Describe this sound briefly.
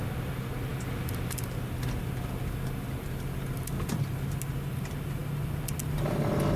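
Land Rover heard from inside the cabin, creeping down a snowy lane with its engine running steadily.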